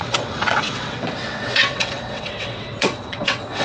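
Irregular clicks and knocks of parts and hand tools being handled in a car's engine bay, about eight over four seconds, the loudest a little under two seconds in.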